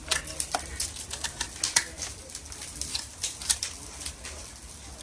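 Irregular light clicks and taps, a dozen or more scattered through, over a low steady hum.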